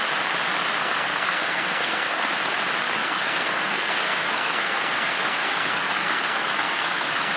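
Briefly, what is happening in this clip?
Heavy rain pouring steadily, an even hiss of drops striking the ground and splashing into puddles.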